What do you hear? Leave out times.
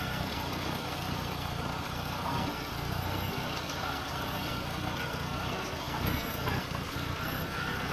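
Ford 600 tractor's four-cylinder gasoline engine idling steadily on a freshly fitted aftermarket carburetor.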